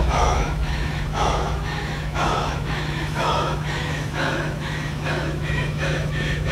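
A man breathing hard, gasping about once a second, winded while resting between heavy deadlift reps. A steady low hum runs underneath.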